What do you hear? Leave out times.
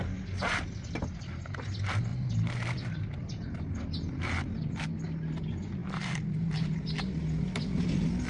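Cleaver chopping the husk of a green young coconut on a wooden board.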